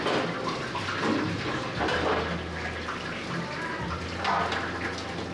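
Kitchen work sounds: a steady watery hiss with scattered clatters and knocks of cookware, the loudest a sharp knock about four seconds in.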